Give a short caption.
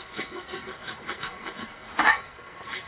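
Boiled raw banana and potatoes being mashed by hand in a bowl: a quick, irregular run of short sounds.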